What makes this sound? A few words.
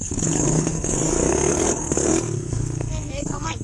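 motorcycle engine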